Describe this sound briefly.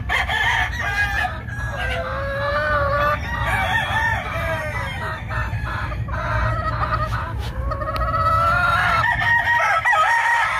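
Gamefowl chickens calling.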